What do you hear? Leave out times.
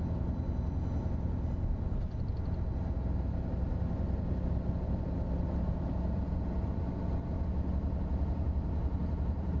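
Isuzu Gala III coach's 12PE1 V12 diesel engine running steadily as the coach drives along, a constant deep drone.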